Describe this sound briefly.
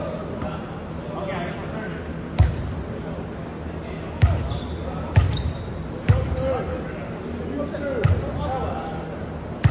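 A volleyball being hit and bouncing in a reverberant gymnasium.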